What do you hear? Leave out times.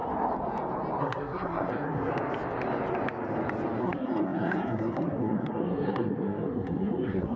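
Jet engines of the five Blue Angels F/A-18 Hornets passing overhead in formation.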